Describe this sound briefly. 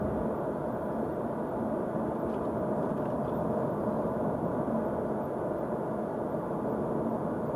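Steady tyre and road noise of a car driving along a rural county road, heard from inside the cabin. The sound is an even rushing with no change across the stretch.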